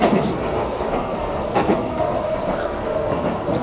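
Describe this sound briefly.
Keisei Skyliner train running at speed, heard from inside the passenger cabin: a steady rumble of wheels and running gear, easing off slightly, with a few sharp clicks from the track.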